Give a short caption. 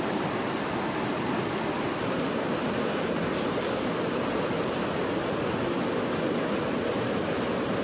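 Steady rushing background noise throughout.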